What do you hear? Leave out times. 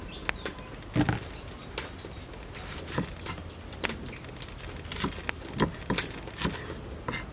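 Food-preparation clatter: a knife knocking against a wooden chopping board while cutting limes, with many sharp, unevenly spaced clicks and taps.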